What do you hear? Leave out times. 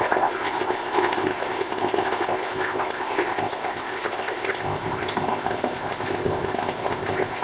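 Shallow rocky stream trickling and gurgling over stones in a steady, unbroken babble.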